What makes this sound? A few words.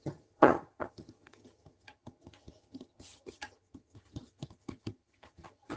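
hand rubbing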